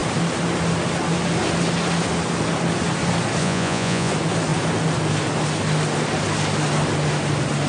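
Motorboat running at cruising speed: a steady low engine drone under a constant rush of water and wind. The engine note dips slightly about five and a half seconds in.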